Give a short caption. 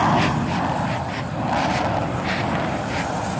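Jet aircraft flying low overhead: its engine whine falls slowly in pitch.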